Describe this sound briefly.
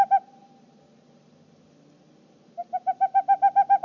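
Boreal owl (Tengmalm's owl) singing.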